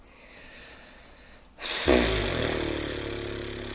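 A man breathes out hard through his nose about halfway through, with a voiced, closed-mouth hum at a steady pitch that slowly fades. A softer breath comes before it.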